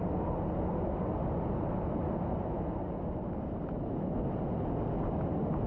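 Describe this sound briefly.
Waterfall pouring into a plunge pool, heard close up: a loud, steady rush of churning water.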